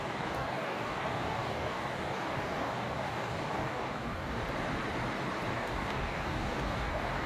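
Steady, even rushing background noise with no bird calls or distinct knocks in it.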